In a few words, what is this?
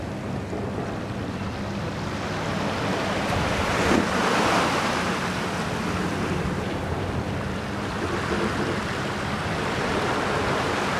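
sea waves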